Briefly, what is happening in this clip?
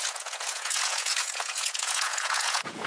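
A wiring cable and a hand rustling and scraping against plastic trim and a rubber weather shield as the cable is fed through a narrow gap.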